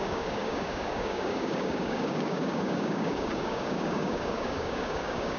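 Steady rush of river water pouring over rock ledges and small cascades.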